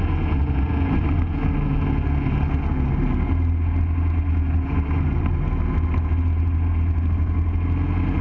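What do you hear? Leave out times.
ATV engine running steadily as the quad travels along a dirt trail, heard close up from the machine itself, with a strong low hum and small rises and falls in pitch as the throttle changes.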